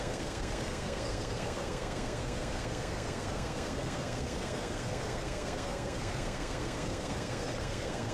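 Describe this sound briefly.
Steady rushing noise like running water.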